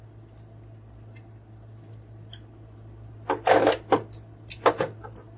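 Hard plastic toy parts being handled: scattered small clicks, then a louder cluster of plastic clattering and crackling about three and a half seconds in, followed by a few more sharp clicks.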